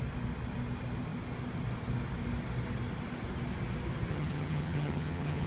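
Steady low hum of approaching diesel-electric locomotives (a 44 class and a 45 class) not yet in sight, heard as an even engine drone with no clear rise or fall.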